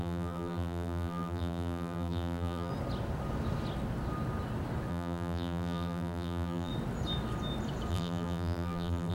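Songbirds chirping repeatedly over the steady low rumble of a distant diesel passenger train approaching. A faint high tone repeats in short, evenly spaced pulses throughout.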